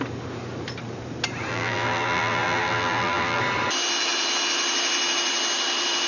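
Heat gun switched on about one and a half seconds in, after a few light clicks, then running with a steady rush of air and a faint whine from its fan; its tone shifts abruptly halfway through. It is heating the glued front ring of a GoPro camera to soften the adhesive.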